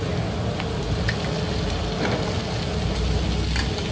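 Chopped onion sizzling steadily in hot oil in a frying pan, with a few light clicks as a spoon scoops tomato paste from a small tin.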